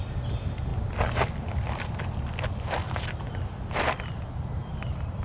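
Scattered light scuffs and clicks on gravel, about eight over a few seconds, over a low steady hum, as a person moves about on foot.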